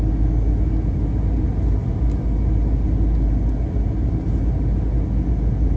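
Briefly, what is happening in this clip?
Steady in-flight cabin noise of an Airbus A321 airliner.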